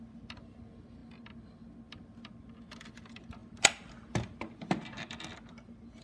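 Small clicks and taps of a diecast model pickup truck being handled, its opening doors and plastic parts clicking in the hands, with one sharp knock a little over three and a half seconds in and a few softer knocks after as the model goes down on a tabletop.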